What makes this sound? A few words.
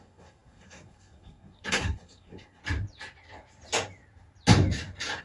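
knock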